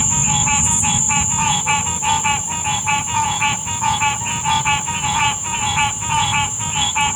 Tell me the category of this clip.
Sound effects > Animals